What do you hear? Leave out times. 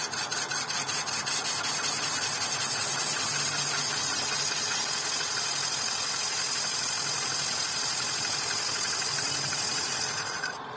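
Lathe turning out the inside of a motorcycle hub's brake drum.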